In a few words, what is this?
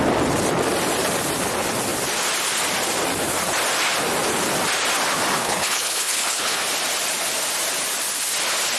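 helicopter wind noise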